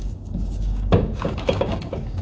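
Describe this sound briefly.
Metal clinks and knocks as a stuck CV axle is worked at to pull it out of the transmission.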